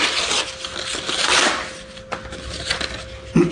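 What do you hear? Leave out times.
A clear plastic-and-card package holding a marine epoxy syringe being ripped open by hand.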